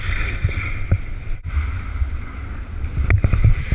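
Skis hissing and scraping over packed snow during a run, with wind rumbling on the action camera's microphone. The sound drops out briefly about one and a half seconds in, and there is a single sharp knock a little past three seconds in.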